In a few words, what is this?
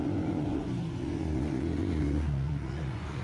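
motorcycle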